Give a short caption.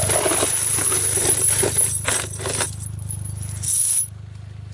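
Four-wheel-drive vehicle moving over a snowy road.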